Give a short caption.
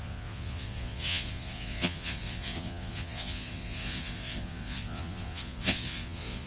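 Wood-and-straw fire crackling in a clay earthen stove, with sharp pops at irregular intervals.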